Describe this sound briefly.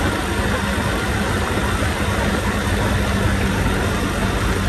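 Motorbike engine running steadily while riding, with wind and road noise.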